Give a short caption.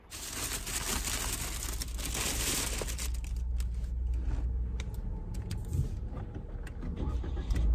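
Rain and strong wind on a small car heard from inside it.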